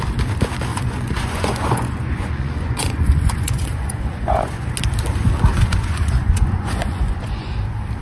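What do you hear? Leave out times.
Dry potting soil scraping and sliding out of a tipped plastic plant pot into a larger plastic planter, with scattered crackles and small knocks of plastic on plastic over a low rumble.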